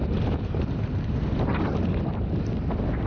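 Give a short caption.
Wind buffeting the microphone of a camera on a moving scooter, with the scooter's running motor and road noise underneath.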